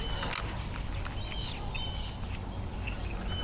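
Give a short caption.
A bird calling with short, repeated chirps over a steady low rumble.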